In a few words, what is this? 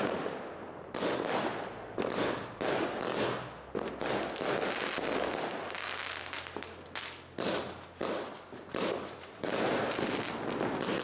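fireworks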